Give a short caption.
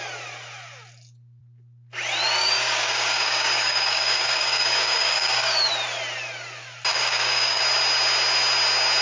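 Corded electric drill spinning the input of an oil-filled, 3D-printed fluid coupler in four runs. Each run climbs to a steady high whine and winds down with a falling pitch when the trigger is let go. At this drill's speed little torque makes it through the coupler to the output side.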